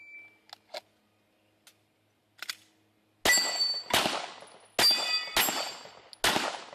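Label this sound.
handgun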